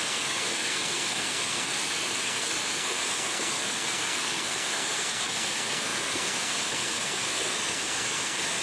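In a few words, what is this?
waterfall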